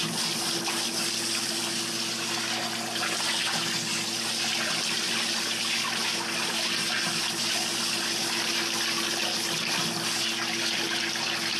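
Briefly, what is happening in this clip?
Hand-held grooming-tub sprayer running, water spraying into a standard poodle's wet coat with a steady hiss.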